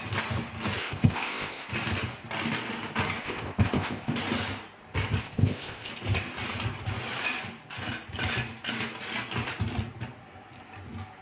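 A large homemade Lego spinning top whirling on a hard tabletop, rattling and clattering as it grinds among loose Lego bricks. The noise eases off about nine and a half seconds in as the top slows.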